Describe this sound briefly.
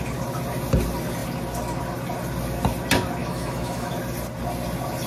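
Steady running water from a tap into a basin, with a few short clicks or knocks scattered through it.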